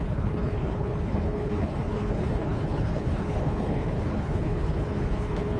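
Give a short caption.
Steady low rumble of ship engines, with a constant droning hum, from a large bulk carrier and its escorting tug moving close by on the water.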